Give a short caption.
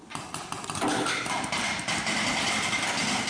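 Paintball markers firing.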